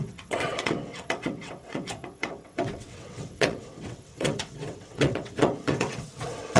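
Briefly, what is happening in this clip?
A screwdriver turning out the cover screws of an AO Smith tankless water heater, and the unit's sheet-metal front cover being handled. It gives irregular clicks and knocks.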